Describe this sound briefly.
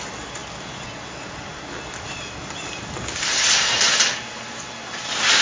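Clear vinyl patio curtain being slid along its roller track and gathered up.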